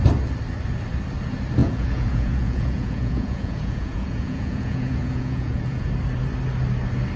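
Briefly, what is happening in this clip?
Split hickory firewood knocking wood on wood as logs are dropped onto a stacked pile: a handful of sharp knocks.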